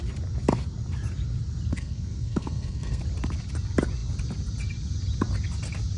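Scattered sharp taps of tennis play on an outdoor hard court: footsteps and ball strikes, a few louder than the rest, over a steady high hiss.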